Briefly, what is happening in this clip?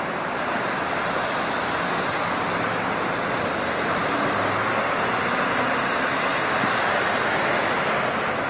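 Traffic driving through deep floodwater on a freeway, the tyres throwing up spray: a steady rushing of water with a low engine hum underneath.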